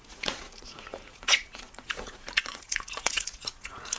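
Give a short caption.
Cooked crayfish shells cracking and crackling as they are peeled apart by hand close to the microphone: a dense run of sharp, irregular crackles and snaps.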